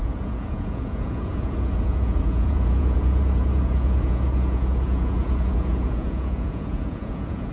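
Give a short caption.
A truck running at highway speed, with a steady low rumble from the engine and road. The truck's horn sounds in short blasts.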